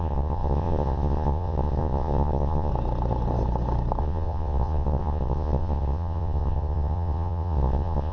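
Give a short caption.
Single-engine Cessna's piston engine and propeller running steadily, heard inside the cockpit.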